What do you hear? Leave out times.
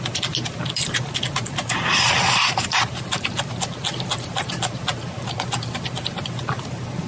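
Close-up eating sounds: noodles slurped in short bursts and chewed, with light clicks of chopsticks against a ceramic bowl, over a low steady hum.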